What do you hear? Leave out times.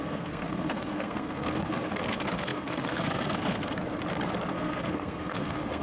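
Loaded bikepacking bicycle rolling over a rough, stony track.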